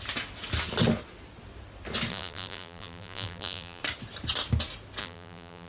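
A kitten's paws and claws scrabbling and tapping on wooden floorboards as it bats a small toy about: irregular clicks and scuffs, loudest about half a second in, dying away near the end.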